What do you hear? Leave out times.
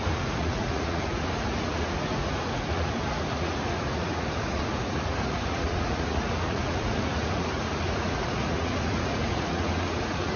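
Heavy rain falling steadily, a dense even hiss.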